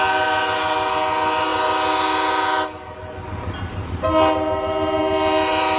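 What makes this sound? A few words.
train horn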